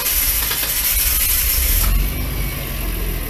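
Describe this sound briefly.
Nissan Skyline GT-R R32's twin-turbo straight-six (RB26DETT) just started.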